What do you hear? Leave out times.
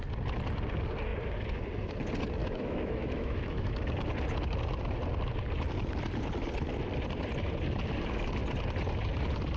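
Wind buffeting a mountain biker's on-board camera microphone, mixed with the rumble and rattle of the bike rolling fast down a dirt flow trail. The noise is loud and steady.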